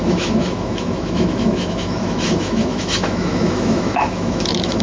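A paintbrush dabbing and stroking on watercolour paper: faint short brush strokes, with one sharp click about four seconds in.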